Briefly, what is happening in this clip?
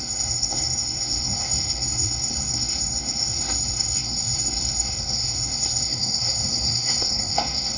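Forest insects chirring in a steady high-pitched drone, with a few faint scattered clicks and taps.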